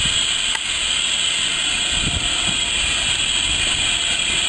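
Small steam tank locomotive rolling slowly toward the platform, with a steady hiss of steam and a few soft low chuffs. A sharp click about three-quarters of a second in.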